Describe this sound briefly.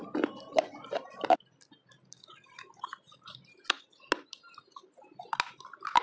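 Close-miked biting and chewing of pieces of baked clay pot: a run of sharp, irregular crunches that come in clusters.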